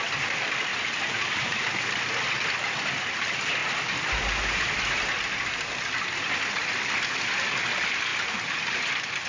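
Hailstorm: hail and rain pelting down in a loud, dense, steady hiss, with a brief low rumble about four seconds in.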